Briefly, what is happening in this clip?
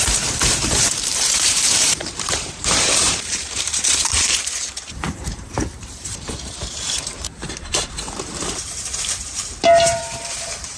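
Tomatoes being picked by hand: tomato plants rustling as the fruit is pulled off, with irregular knocks and clinks as tomatoes drop into a metal bowl.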